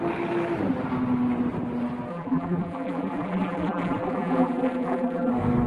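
Jaguar F-Type sports car driving past on the racetrack. Its engine note drops sharply in pitch about a second in as it goes by, then holds steady, with a slight rise near the end.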